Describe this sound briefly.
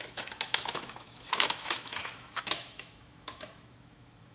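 Packaging being opened and handled.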